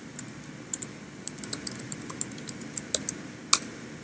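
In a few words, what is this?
computer keyboard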